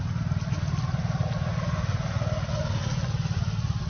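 An engine idling: a steady low rumble with a fast, even pulse, under a thin constant high whine.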